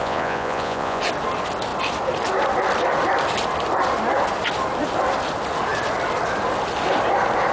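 Six-month-old Giant Schnauzer puppy barking now and again while heeling close at the handler's side, eager for the reward at her hand.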